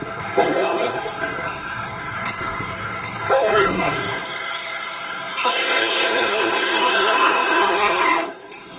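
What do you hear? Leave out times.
A Union Pacific train's horn sounding a chord in a series of long and short blasts, roughly long, long, short, long and repeated, the signal a train gives approaching road crossings, over the steady rumble of the train.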